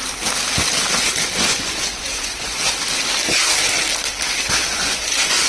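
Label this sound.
plastic packaging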